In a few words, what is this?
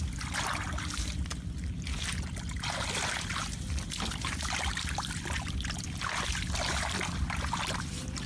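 water splashing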